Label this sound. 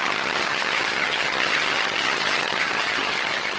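applause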